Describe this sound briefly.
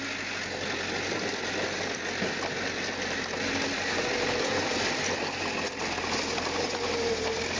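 Komatsu crawler bulldozer at work: its diesel engine runs steadily while the steel tracks keep up a dense clanking and rattling, with a wavering whine that comes and goes.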